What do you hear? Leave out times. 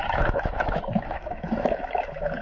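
Muffled water sloshing and bubbling around a camera held underwater, with a few sharp clicks and knocks scattered through it.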